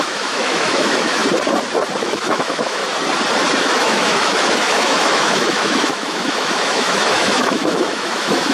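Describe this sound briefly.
Niagara Falls: a dense, steady rush of water pouring over the brink and crashing into the plunge pool below, swelling and easing slightly in loudness.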